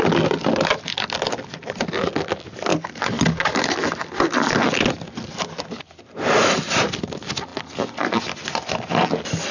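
Thin disposable gloves being worked onto damp hands close to the microphone: a run of crinkling, rubbing and sharp clicking noises as the gloves stick to the wet skin and are tugged down over the fingers.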